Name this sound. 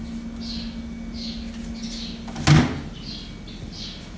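tap water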